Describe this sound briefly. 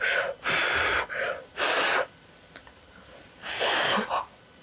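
Close-miked eating of jjajang instant noodles with kimchi.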